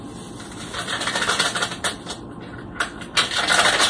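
Packet of dry Jell-O Cook & Serve pudding mix crinkling and rustling as it is tipped and shaken out into a saucepan of milk. There are two spells of crackling, one about a second in and a louder one near the end.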